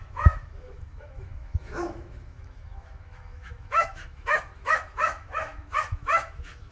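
Small Patterdale–Jack Russell cross dog barking in high, sharp barks. Two barks, a pause of about three seconds, then a quick, even run of about three barks a second.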